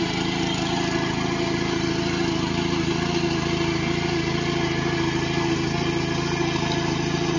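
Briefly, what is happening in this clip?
Engine of a small walk-behind power tiller (power weeder) running steadily under load while it churns through a flooded paddy field.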